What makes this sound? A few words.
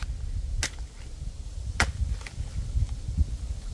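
knocks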